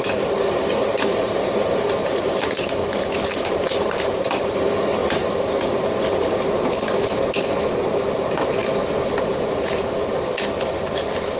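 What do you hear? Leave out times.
Kitchen utensils and dishes clinking and tapping at irregular intervals over a steady background hum.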